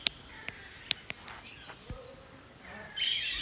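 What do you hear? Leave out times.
Birds calling and chirping in several short bursts.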